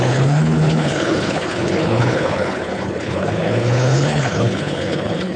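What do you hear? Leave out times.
Off-road 4x4's engine revving hard as it climbs a muddy, rocky gully, its pitch rising and falling again and again.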